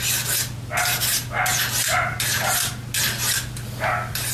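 A small knife blade being honed on a sharpening steel: quick metal-on-metal scraping strokes, about two a second, putting a keen edge on a new blade.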